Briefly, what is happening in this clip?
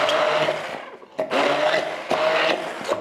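Electric stick blender running in a tall cup, puréeing banana, yogurt and peanut butter, with a steady motor hum.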